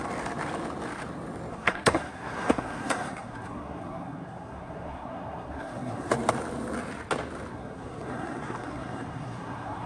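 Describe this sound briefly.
Skateboard wheels rolling on asphalt, with sharp clacks of the board popping and landing on the ground during trick attempts.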